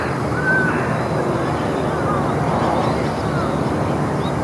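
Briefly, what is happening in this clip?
Outdoor ambience: many short bird calls and chirps scattered over a steady background hiss, a few calls louder than the rest.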